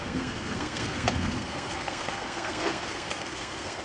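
Steady hiss of heavy rain falling on a city street and a car, with a few faint taps of drops.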